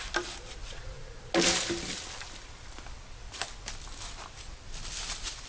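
Branches being snapped and handled: a loud crack about one and a half seconds in, a sharp snap about three and a half seconds in, and rustling of leafy boughs and footsteps on leaf litter between them.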